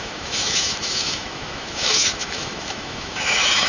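Graphite pencil scratching across paper as straight lines are ruled along a wooden ruler, in three short strokes.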